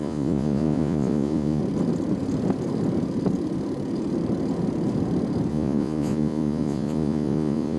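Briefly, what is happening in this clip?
Steady rumble of wind and road noise from a bicycle being ridden.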